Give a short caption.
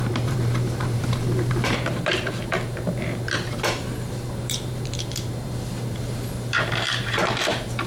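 Screwdriver and screws clicking and tapping against a string trimmer's plastic engine housing as the screws are driven in. The ticks are scattered.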